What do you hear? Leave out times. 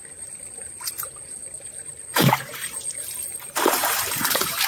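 Water splashing.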